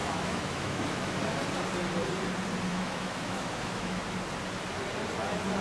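Crowd chatter: many overlapping voices blending into a steady noise, with no single speaker standing out.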